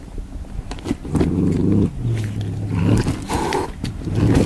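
A cat growling low over its food bowl in three drawn-out bouts, with small clicks of chewing in between.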